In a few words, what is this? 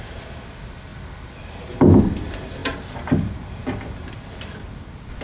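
power drill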